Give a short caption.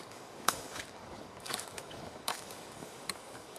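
Footsteps through forest undergrowth and leaf litter, with irregular sharp cracks and snaps underfoot.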